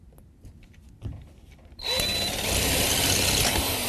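Cordless drill running for about two and a half seconds, starting abruptly about one and a half seconds in and stopping suddenly, as it bores out a hole in a dishwasher's side mounting bracket to enlarge it. A few faint clicks come before it.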